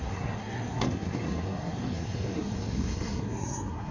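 Ford Excursion's engine running hard as its tyres spin in soft sand, with a sharp knock about a second in.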